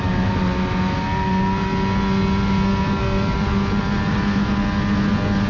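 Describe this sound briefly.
Snowmobile engine running at riding speed, its pitch mostly steady.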